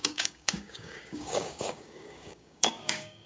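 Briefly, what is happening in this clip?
PCP air rifle being worked and fired.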